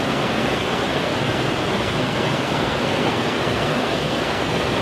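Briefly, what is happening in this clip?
Small creek rushing steadily over a snag of logs and sticks.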